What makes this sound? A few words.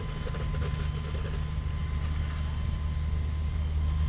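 fire engine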